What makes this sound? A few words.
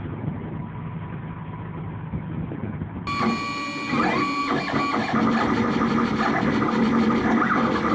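3D printer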